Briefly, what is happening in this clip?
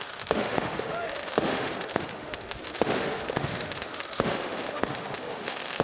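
Nico 'Big Ben' firework going off.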